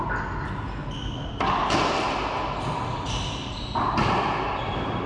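Racquetball rally: the ball smacking off racquets and the court walls, each hit ringing in the hard, enclosed court, the loudest about one and a half and four seconds in. Short high squeaks of sneakers on the hardwood floor come between the hits.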